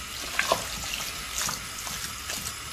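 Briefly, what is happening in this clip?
Lamb mince being stirred with a spoon in a stainless steel pot over high heat. Scattered light scrapes and knocks of the spoon against the pot sound over a faint sizzle of the frying meat.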